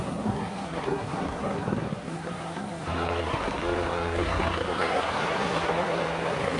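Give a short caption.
Helicopter running, a steady rotor and engine noise with a low hum.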